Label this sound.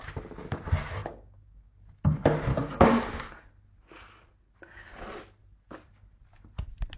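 cardboard box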